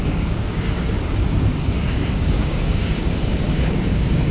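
Steady low rumble of outdoor background noise, with no single distinct event standing out.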